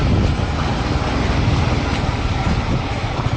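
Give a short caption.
Motorcycle engine running steadily while being ridden, a continuous low rumble.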